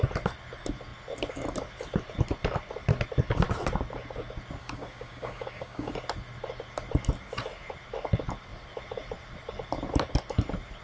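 Typing on a computer keyboard: sharp clicking keystrokes in short, irregular runs with pauses between them.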